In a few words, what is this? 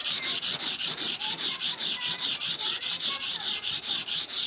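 sandpaper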